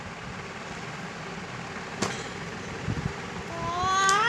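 A toddler's voice in one long, rising cry near the end, the loudest sound here. Before it, a small tap and a couple of soft knocks from the book being handled, over a steady background hiss.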